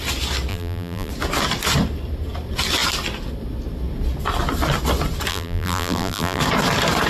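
Paper and wrapping rustling and crinkling in irregular bursts as items are handled and pulled out of a shopping bag, growing busier in the last few seconds.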